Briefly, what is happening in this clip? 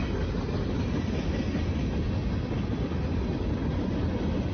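Empty open-top rock cars of a freight train rolling past, steel wheels on rail making a loud, steady clickety-clack.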